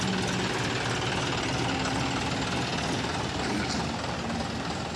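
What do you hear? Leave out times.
A John Deere tractor's diesel engine running steadily with a low, even hum while the tractor drives off.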